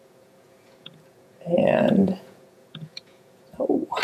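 A few faint laptop clicks from the presenter's computer, with a short burst of a voice about two seconds in and another brief sound just before the end.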